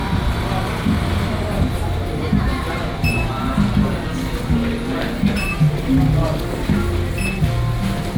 Longjing Station, 台中市龍井區龍泉里 - In the station hall
In the station hall
Longjing District, Taichung City, Taiwan